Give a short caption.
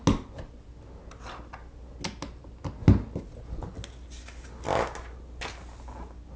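Plastic LEGO bricks clicking and knocking irregularly as slope pieces are pressed onto a roof section and handled on a tabletop.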